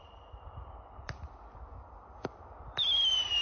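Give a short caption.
Blue Hurricane 200-gram firework repeater cake firing its shots.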